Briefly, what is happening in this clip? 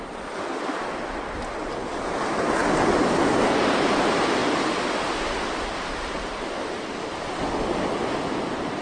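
Ocean surf: small waves breaking and washing up a sandy beach.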